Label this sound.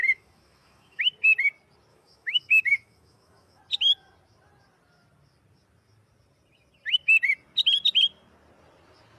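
bulbul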